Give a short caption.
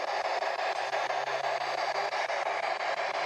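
Ghost-hunting spirit box sweeping through radio stations: a loud, steady hiss of radio static chopped by fast, even ticks as it jumps from station to station.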